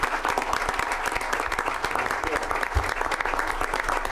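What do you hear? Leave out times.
An audience applauding steadily, a dense mass of hand claps.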